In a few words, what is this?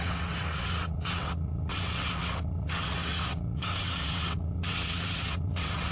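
airbrush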